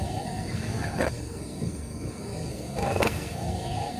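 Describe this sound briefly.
Low rumble of wind buffeting the microphone outdoors.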